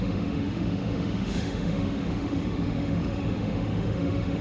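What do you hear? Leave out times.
Steady mechanical hum with several held low tones inside an enclosed Ferris wheel gondola.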